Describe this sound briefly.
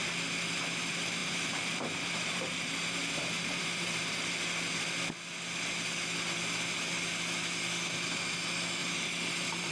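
Gas torch flame burning with a steady rushing hiss over a low steady hum, heating a small fire-brick smelting furnace holding a crucible.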